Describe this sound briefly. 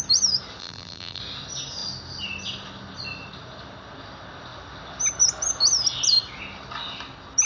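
Kolibri wulung sunbird singing.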